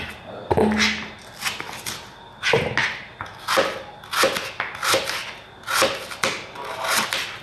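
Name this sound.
knife cutting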